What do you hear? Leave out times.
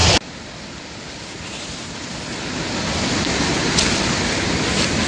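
Fast-flowing River Ribble rushing over rocky rapids.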